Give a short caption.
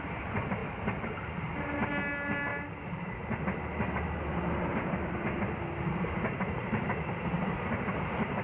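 Passenger train running past close by.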